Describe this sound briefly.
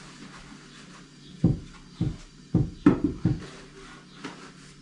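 A large cloth rustling as it is folded and handled on the floor.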